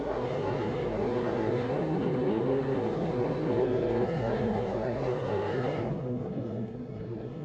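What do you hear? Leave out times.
Dodge Charger SRT Hellcat's supercharged 6.2-litre HEMI V8, heard from inside the cabin, running steadily at highway speed.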